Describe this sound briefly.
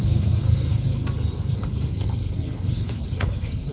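Outdoor ambience: a steady low rumble under small birds chirping.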